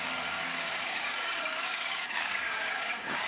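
Road traffic: a motor vehicle running on the street close by, a steady loud rush of engine and tyre noise.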